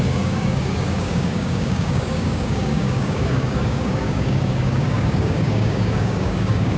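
Steady wash of indoor water park noise: running and splashing water from play-structure sprays, mixed with a din of distant voices.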